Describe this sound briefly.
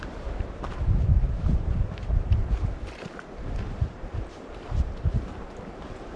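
The Deschutes River rushing through a stretch of whitewater rapids.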